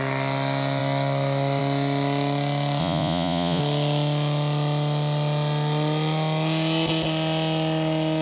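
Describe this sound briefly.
Portable fire pump's engine running steadily.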